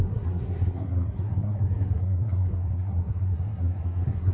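Wuppertal Schwebebahn suspension railway car running along its elevated steel track: a loud, steady low rumble with a noisy hiss above it.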